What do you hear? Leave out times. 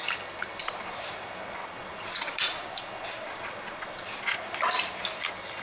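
Scattered sharp clinks and knocks of serving utensils and a ceramic bowl against a steel pressure cooker as chicken curry is ladled out.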